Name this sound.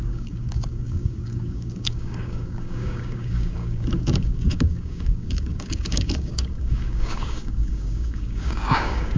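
kayak gear handling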